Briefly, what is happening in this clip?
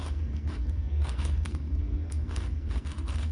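Yuxin 7x7 speed cube being turned by hand: a quick, irregular run of plastic clicks and clacks as its layers move. The cube is new, not yet broken in, and still turns a bit locky.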